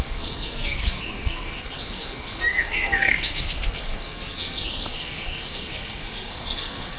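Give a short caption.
Wild birds singing and calling, a busy run of short chirps, trills and quick sliding notes, with a few low rumbles in between.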